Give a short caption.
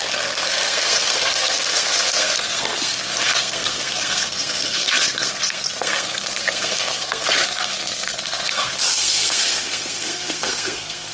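Rabbit meat sizzling steadily in a clay pot over a wood fire, with a wooden spatula stirring and scraping against the pot now and then.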